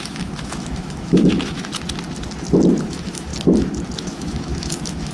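Pet hedgehog moving about and foraging on a nylon playpen liner: light crackling and rustling, with three soft thumps about one, two and a half and three and a half seconds in.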